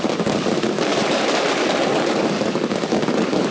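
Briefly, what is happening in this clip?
Fireworks barrage.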